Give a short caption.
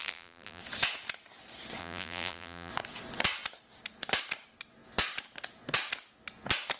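MAX HD-50DF flat-clinch stapler, held in one hand, firing staple after staple through paper.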